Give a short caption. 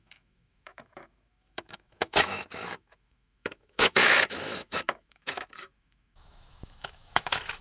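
Cordless impact rattling in several short bursts as it backs out the 13 mm bolts of a spare tire carrier.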